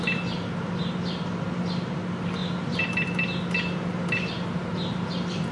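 Thermomix control panel beeping as its selector dial and buttons are set: a single short beep about half a second in, then a quick run of five short beeps a few seconds later, over a steady low hum.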